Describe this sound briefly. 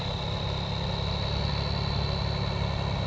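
An M35 deuce-and-a-half military truck's turbocharged engine running as the truck drives up a dirt trail toward the listener. It is a deep rumble with a steady high whine, both growing louder as it nears.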